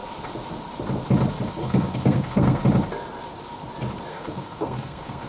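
Dry-erase marker rubbing across a whiteboard in several short, faint strokes, with a steady hiss behind.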